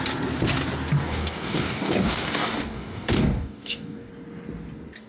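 Someone getting out of a parked car, heard from inside the cabin: a few clicks and knocks, then the car door shut with a thud a little over three seconds in.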